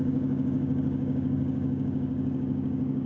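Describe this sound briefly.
A 4WD's engine running hard at a steady pitch while its wheel spins in soft sand, throwing sand: the vehicle is bogged and trying to drive out.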